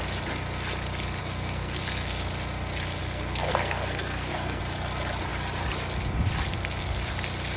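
Water from a garden hose spraying into a plastic bucket: a steady splashing gush over a steady low hum.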